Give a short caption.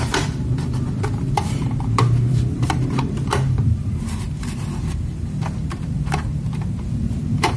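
Scattered clicks and light knocks of hands handling a small metal-cased DVR recorder with its cover just fitted.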